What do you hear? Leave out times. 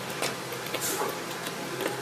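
Small metal chassis plates and screws handled on a tabletop: scattered light clicks and knocks as the parts are picked up and fitted together.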